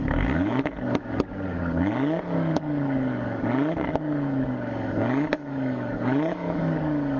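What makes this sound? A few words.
car exhaust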